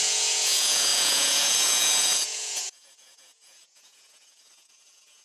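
Angle grinder running at full speed, its disc cutting through the drip edge of a roof tile: a steady whine under a loud grinding hiss. The cutting ends about two and a half seconds in, the motor whines alone for a moment, then it stops about three seconds in, leaving only faint background sound.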